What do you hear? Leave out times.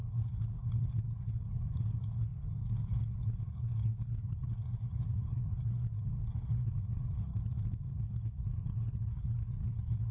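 Steady low rumble of wind buffeting a handlebar-mounted camera's microphone, mixed with tyre noise, as a bicycle rolls along an asphalt road.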